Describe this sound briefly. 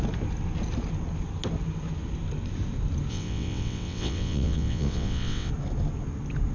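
Wind on the microphone and water lapping at a kayak hull, a steady low rumble.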